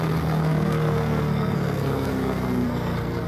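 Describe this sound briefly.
Honda CB400 motorcycle engine heard from the rider's seat at low speed, its pitch rising and falling several times as the throttle is opened and closed.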